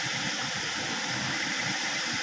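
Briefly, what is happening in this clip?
Fast-flowing river water rushing over rapids: a steady, even rush of running water.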